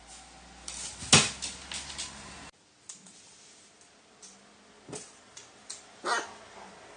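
A pet crow making short, sharp sounds. There is one loud snap a little under one and a half seconds in, then a few short sharp sounds as it pecks at and picks up a scrap of paper on a wooden floor, with the loudest near the end.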